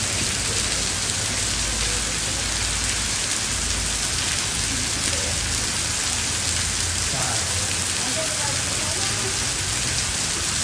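Steady rushing hiss of the Virgin River flowing over rocks.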